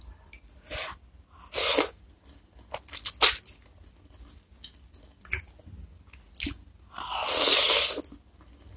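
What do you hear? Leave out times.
Close-miked eating sounds: chewing and slurping of flat yellow noodles from beef meatball soup.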